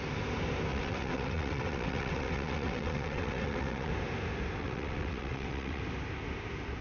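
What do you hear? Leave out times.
Twin jet engines of a British Airways Boeing 777-200 spooling up for takeoff.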